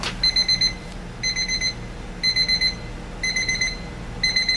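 Westclox Big Ben 90010-series quartz alarm clock's beep alarm sounding. It gives short bursts of rapid high-pitched beeps, one burst about every second.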